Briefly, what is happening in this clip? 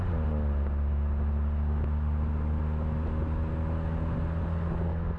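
Stock exhaust of a VW Golf 7R's turbocharged 2.0-litre four-cylinder, heard from right behind the tailpipes while driving. The engine note climbs under acceleration and drops at each gear change, several times over.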